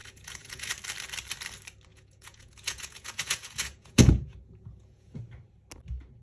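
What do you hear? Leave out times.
Rapid clicking of a 3x3 speed cube's layers being turned in quick bursts during a timed solve.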